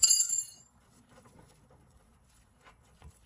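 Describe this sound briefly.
Metal-on-metal from a ratchet spanner working the nut of a worn anti-roll bar link.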